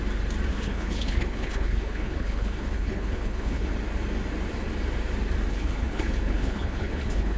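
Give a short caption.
Car engine idling, a steady low rumble heard from inside the cabin.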